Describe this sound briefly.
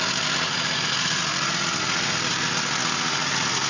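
Small four-stroke petrol water pump running steadily at a constant speed. It is pushing water down the drill pipe of a wash-bored water well.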